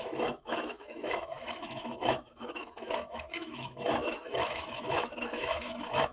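Dahle 133 hand-crank pencil sharpener's cutter shaving a colored pencil as the crank is turned: a continuous rasping grind that pulses about twice a second.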